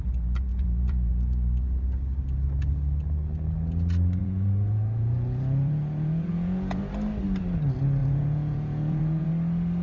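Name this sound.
car engine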